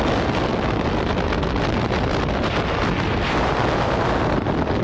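Loud, steady rush of freefall wind blasting across a handheld action camera's microphone during a skydive.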